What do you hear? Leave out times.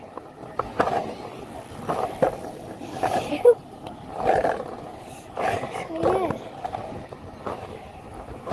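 Scooter wheels rolling over a concrete footpath, a steady rolling noise broken by irregular knocks as the wheels cross joints and cracks in the pavement.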